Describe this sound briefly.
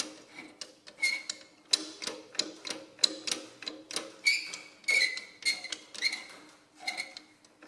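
Steel spanner clicking and clinking on the draft control spring adjuster of a Ferguson FE35 tractor as it is turned in short strokes, taking up the play in the spring.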